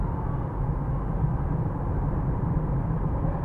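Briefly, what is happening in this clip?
Car driving on city streets: a steady low rumble of road and engine noise.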